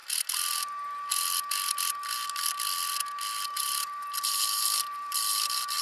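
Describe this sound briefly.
Coarse wood rasp scraping a cherry hatchet handle in quick, repeated rasping strokes with short breaks between them.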